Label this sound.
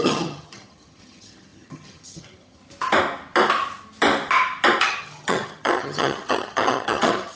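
ping-pong ball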